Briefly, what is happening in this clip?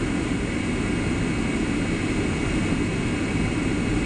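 Steady low roar inside the cabin of a Boeing 757-200 airliner descending to land: jet engine and airflow noise, with a few faint steady high tones above it.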